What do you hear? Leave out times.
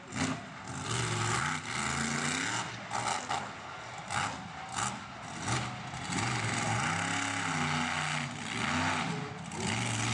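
Roughneck monster truck's engine revving up and down again and again at full, loud power, broken by several short sudden drops in the sound.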